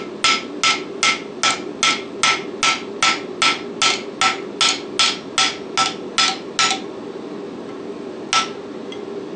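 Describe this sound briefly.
Blacksmith's hand hammer striking hot O1 tool steel on the anvil while forging an axe head.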